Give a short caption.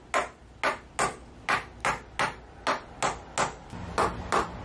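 Tok sen hammer massage.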